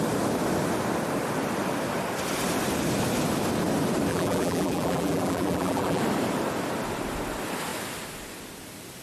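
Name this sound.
ocean waves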